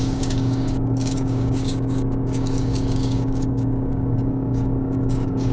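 Uncle Ray's ridged potato chips crackling and rustling on a plate as they are picked up, in short irregular crisp bursts over a steady low hum.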